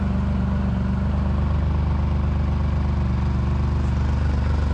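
1990 Mitsubishi Minicab U42T kei truck's small three-cylinder engine idling steadily, heard from underneath the truck.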